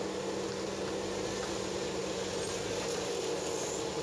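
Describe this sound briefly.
Jeep Wrangler Unlimited (JKU) engine running at crawling speed as it climbs over a dirt and rock mound, getting gradually louder as it comes closer.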